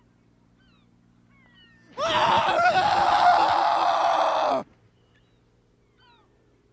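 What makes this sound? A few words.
bird call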